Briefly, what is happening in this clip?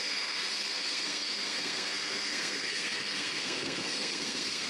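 U.S. Coast Guard HC-130J Hercules running its four turboprop engines while taxiing slowly: a steady propeller drone of several low tones under a high turbine hiss.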